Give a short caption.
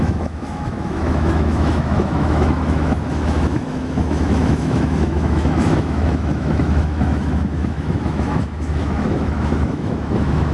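SNCF X72500 diesel railcar passing through the station, its diesel engines droning over the rumble of the wheels.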